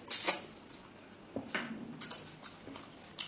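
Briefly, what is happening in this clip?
Close-up eating sounds of chicken curry and rice eaten by hand.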